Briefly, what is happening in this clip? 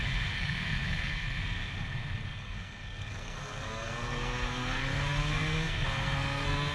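Gas Gas EC 125's single-cylinder two-stroke engine under way, heard over wind noise on a helmet-mounted camera.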